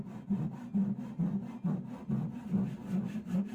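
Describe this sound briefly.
Hand saw cutting through plywood clamped in a vise.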